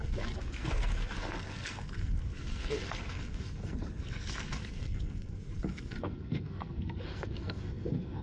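Wind buffeting the microphone and water slapping against a drifting boat's hull, with a few sharp knocks near the end.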